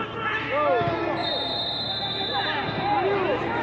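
On-pitch sound of a football match: short shouts from players and a ball being kicked, with a long, steady blast of a referee's whistle for about a second and a half near the middle.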